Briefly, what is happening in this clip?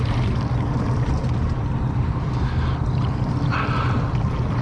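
Steady low hum and water noise aboard a small boat on calm water.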